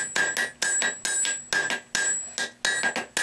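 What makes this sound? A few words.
hammer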